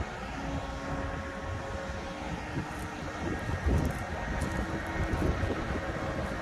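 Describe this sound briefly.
Tractor pulling a Bourgault air drill and air cart into the ground.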